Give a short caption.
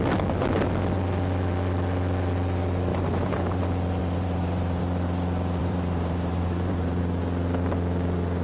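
Motorboat engine running under way, with the rush of wind and wake water on the microphone.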